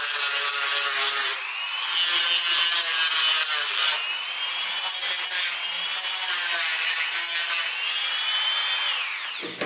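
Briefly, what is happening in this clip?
A few light knocks and clicks.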